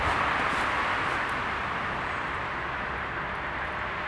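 Steady hiss of motorway traffic running on without a break, with a few faint ticks in the first second.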